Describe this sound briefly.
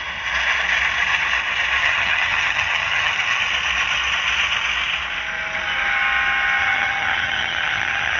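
HO scale model of an Alco RS3 diesel running on its sound decoder, with a steady hiss of engine sound and track noise.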